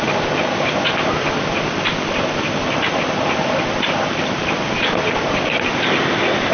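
Mechanical alarm clock ticking about once a second over a faint steady hiss. A few louder clicks come past the middle, the sharpest about three-quarters of the way through.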